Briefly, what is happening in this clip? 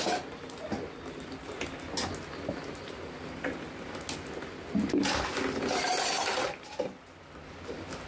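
Water pouring steadily from a pipe into a plastic basin during hand dishwashing, with clinks of crockery being handled and scrubbed.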